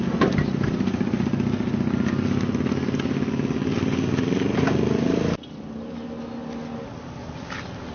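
An engine running steadily, with a couple of sharp knocks. A little past halfway it cuts off abruptly to a quieter engine hum.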